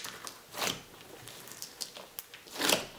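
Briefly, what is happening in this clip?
A large batch of borax-and-glue slime squished and poked by hand, giving irregular sharp clicks and pops from trapped air.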